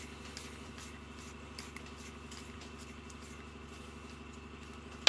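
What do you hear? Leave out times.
Steady low background hum.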